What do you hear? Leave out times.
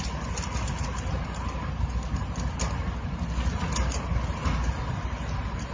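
Plastic basket-weaving wire strands rustling and clicking softly against each other as they are pulled through and knotted by hand.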